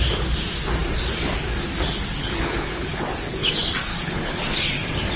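Birds chirping, short calls repeating every second or so, over a steady low outdoor background noise.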